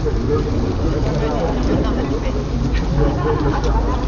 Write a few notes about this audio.
outside the cathedrale notre dame de rouen on a sunday afternoon, passersby and styrofoam ornaments blowing on a christmas tree